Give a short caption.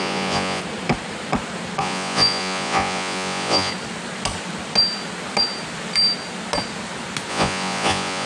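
Axe chopping into a wooden pole.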